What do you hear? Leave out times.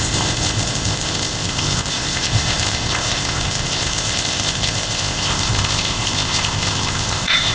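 Chicken pieces frying in hot oil in a karahi.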